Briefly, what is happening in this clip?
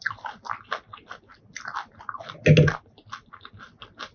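Close-miked chewing and crunching of a spicy Thai rice-noodle salad with raw vegetables and herbs.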